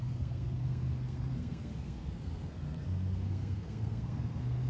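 Low rumble with a faint low hum that shifts in pitch a few times.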